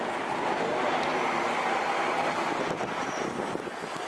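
Steady street traffic noise, with a heritage streetcar running along its track.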